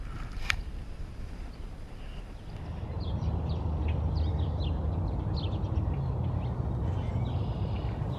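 Small birds chirping in short, quick high notes from about two and a half seconds in, over a steady low outdoor rumble. A single sharp click sounds about half a second in.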